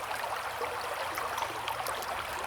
中路坑溪, 桃米里 - Stream and bird sound
Stream and bird sound
Zoom H2n MS+XY